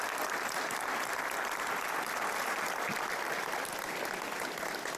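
Church congregation applauding steadily, easing off a little near the end.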